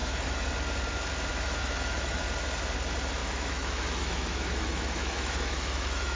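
Chevrolet 350 cubic-inch (5.7 L) small-block V8 idling low, slow and steady, with a faint steady high-pitched whine over the rumble. The slow idle is the sign that its earlier fast-idle problem is just about cured.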